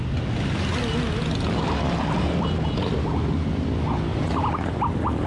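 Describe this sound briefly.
A procession of motorcycles riding past one after another, their engines a steady low rumble.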